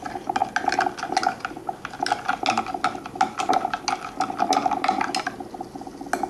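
Spoon stirring instant coffee and sugar in a metal cooking pot: rapid clinks and scrapes with the pot ringing, for about five seconds, then a few single clinks near the end.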